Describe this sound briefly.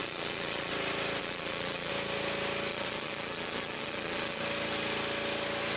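Engine fed by a Thunderstorm Generator plasmoid fuel processor running steadily with its valve opened right up.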